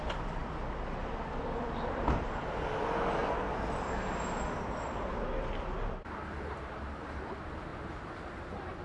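City street background: steady traffic noise with indistinct voices of passers-by. The sound changes abruptly about five and a half seconds in and again near the end.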